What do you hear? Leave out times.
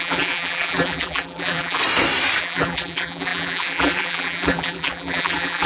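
CNC pipe hole-punching press stamping holes into steel pipe.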